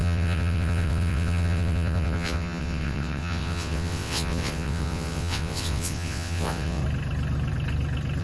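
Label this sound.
boat engine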